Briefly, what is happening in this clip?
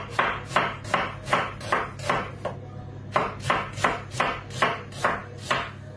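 Kitchen knife chopping onions on a wooden chopping board.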